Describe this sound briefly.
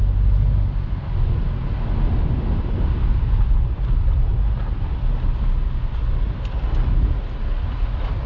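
In-cabin sound of a 2008 Subaru Forester driving at low speed.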